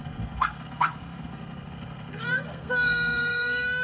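Small 50cc dirt bike engine idling steadily, with a toddler's long, level-pitched squeal near the end and two short rising yips about half a second and a second in.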